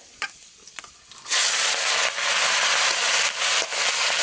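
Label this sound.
frying food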